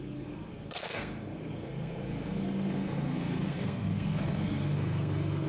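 A sharp clatter about half a second in, as scissors are set down on a wooden workbench, over a low droning hum that grows louder in the second half.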